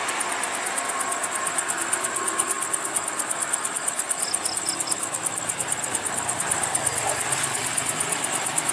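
Steady tyre and engine noise of buses and trucks passing on a toll road, with an insect chirping over it in fast, even pulses.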